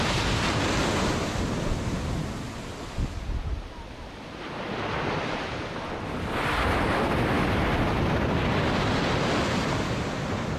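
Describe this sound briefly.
Atlantic Ocean surf breaking on a sandy beach: small waves crash and wash up the shore in swells that rise and fall.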